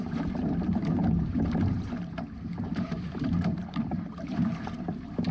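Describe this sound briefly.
Water splashing and rushing against a Hobie 16 catamaran's hull as it sails through waves: a steady wash that swells and dips with the chop.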